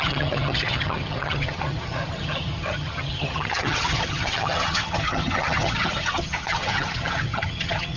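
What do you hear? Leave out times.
Splashing and sloshing in shallow creek water with many small clicks and cracks of twigs, over a steady low hum.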